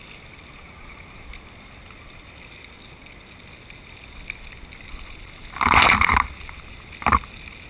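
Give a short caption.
Bicycle rolling over pavement, partly wet, with a low steady rushing noise.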